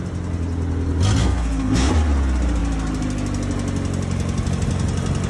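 Suzuki Jimny Katana's F10A four-cylinder engine running: it is revved up and back twice about a second in, then settles to idle. Through it runs a rapid, even tek-tek-tek ticking, the loud mechanical noise that the owner complained of and that led to the engine being taken apart.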